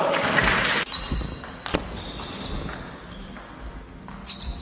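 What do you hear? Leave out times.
Table tennis rally in a large hall: the ball clicks off the bats and the table, with a few high shoe squeaks.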